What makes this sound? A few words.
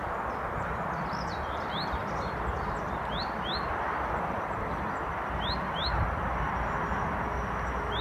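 bird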